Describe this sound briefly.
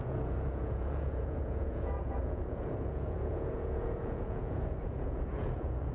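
Honda Vario 160 single-cylinder scooter engine running while riding in traffic, recorded onboard. The engine note rises and falls a few times over a steady low rumble.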